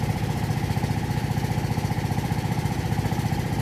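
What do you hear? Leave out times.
An engine runs steadily at an even speed throughout.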